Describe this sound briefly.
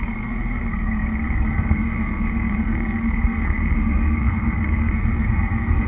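Radio-controlled model truck running across a tiled floor, its drive whining and rumbling continuously with a pitch that rises and falls as the speed changes.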